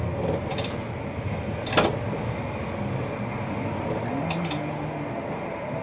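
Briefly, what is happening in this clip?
Tram cab while the tram rolls slowly toward a signal: a steady hum with scattered short, sharp metallic clinks and rattles.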